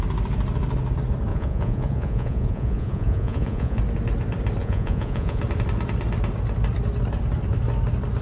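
Engine idling steadily, a low hum with a fast, even ticking over it.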